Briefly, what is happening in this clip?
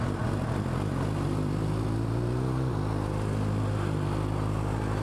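Suzuki motorcycle engine running as the bike rolls along at low speed.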